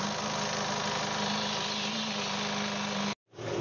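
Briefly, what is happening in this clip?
Small engine of concrete-pouring equipment running steadily.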